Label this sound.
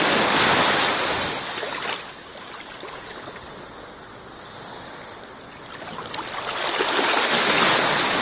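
ocean waves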